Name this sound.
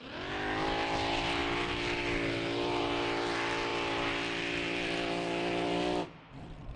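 tractor engine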